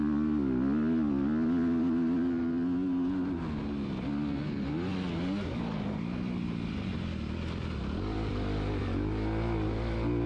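Motocross bike engine revving under the rider's throttle, its pitch rising and falling again and again; past the middle it drops lower and steadier for a couple of seconds, then picks up again near the end.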